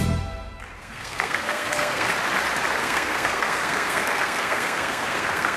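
The band's last chord dies away in the first second, then a concert audience breaks into steady applause.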